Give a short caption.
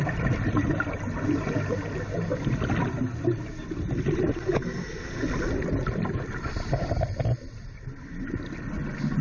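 Muffled underwater noise on a scuba dive: a steady low rumble with gurgling from divers' exhaled regulator bubbles.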